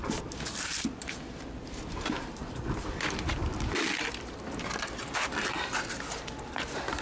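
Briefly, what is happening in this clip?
A wooden scraper and gloved hand scraping small sea snails off a rough concrete breakwater block, the snails rattling down into a plastic bucket.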